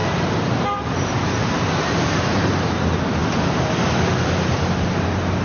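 Steady road traffic noise from cars and motorbikes, dipping briefly about half a second in and cutting off abruptly near the end.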